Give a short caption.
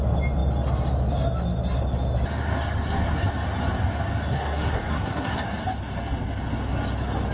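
Komatsu D65P crawler bulldozer's diesel engine running under load as it pushes earth and rock, its note shifting a few times, with short metallic squeals and clatter from its steel tracks.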